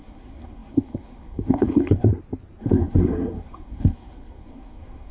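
Muffled knocks, bumps and gurgling water heard through an action camera's waterproof housing held underwater. A cluster of knocks with a brief bubbling rush comes about one and a half to three and a half seconds in.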